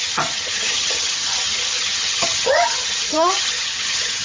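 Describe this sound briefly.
Sliced onion and carrot sizzling in hot oil in a wok, stirred with a wooden spoon that clicks and scrapes against the pan. Now and then a voice makes short rising-and-falling calls.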